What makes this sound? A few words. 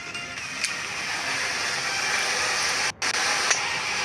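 burning matches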